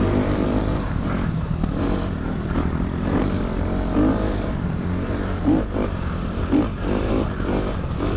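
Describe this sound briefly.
Dirt bike engine revving up and down as the bike is ridden over a rough trail, with rattles and knocks from the bike over the bumps.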